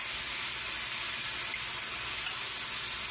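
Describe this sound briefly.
Red wine poured into a hot cast iron skillet, hissing and sizzling into steam as it deglazes the pan; the hiss slowly dies down.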